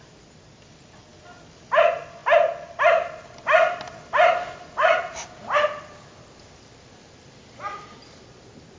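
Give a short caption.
A black Labrador retriever barking.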